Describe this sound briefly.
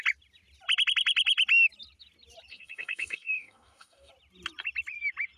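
Francolins calling in bursts of rapid, high, evenly repeated chirps.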